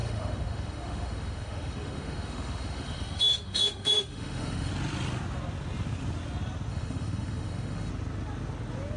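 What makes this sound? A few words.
traffic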